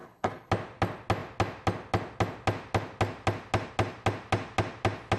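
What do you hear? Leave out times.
Small plastic-faced hammer tapping a brass door-hinge bushing into its bore.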